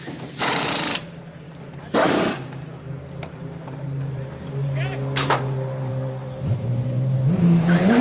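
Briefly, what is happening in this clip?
Porsche 991.2 GT3 R's 4.0-litre flat-six idling during a pit stop.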